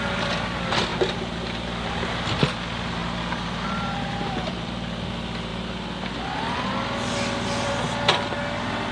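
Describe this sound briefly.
A Kubota U35 mini excavator and a John Deere compact tractor running at work together, their diesel engines making a steady drone.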